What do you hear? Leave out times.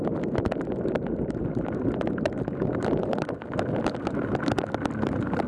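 Heavy rain pelting a motorcycle-mounted camera in a dense patter of drops, over a steady rush of wind and tyres running through standing water.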